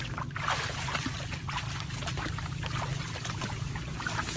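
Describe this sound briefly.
Water splashing and sloshing in shallow water, with many short irregular splashes over a steady low rumble.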